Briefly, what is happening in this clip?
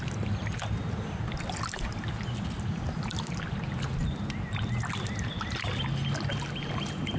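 Canoe being paddled: water splashing and dripping off the paddle with scattered light knocks over a low rumble.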